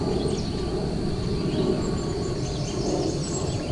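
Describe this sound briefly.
Marsh ambience: scattered bird chirps and a steady high insect drone, over an uneven low rumbling noise.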